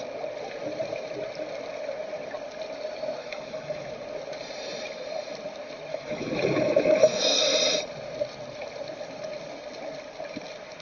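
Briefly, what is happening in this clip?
Scuba diver breathing through a regulator underwater.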